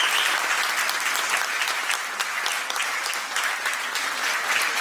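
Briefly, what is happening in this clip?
Audience applauding: many people clapping in a dense, steady stream of claps.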